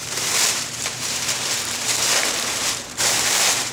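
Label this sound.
wrapping material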